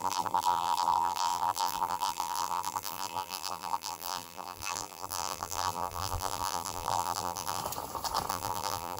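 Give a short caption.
Stainless steel stovetop coffee percolator bubbling and gurgling as the water boils and starts to perk up its central tube. A steady bubbling with many small pops and clicks.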